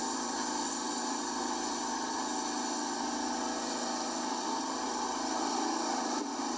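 Pressure washer running steadily.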